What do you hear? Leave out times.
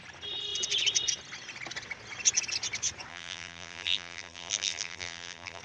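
A crowded cage of budgerigars chattering, with many short chirps and warbles overlapping continuously.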